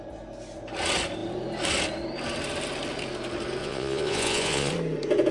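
Electric drive motors and gearboxes of a 1/16-scale Heng Long RC M1 Abrams tank whirring as the tank pivots in place, in several surges. A fast, even rattle starts about five seconds in.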